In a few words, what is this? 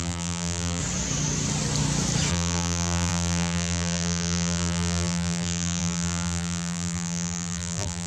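vehicle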